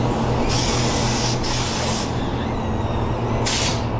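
Pneumatic paint spray gun spraying black paint into a truck's engine bay: a long hiss of compressed air and paint about a second in, then a short burst near the end.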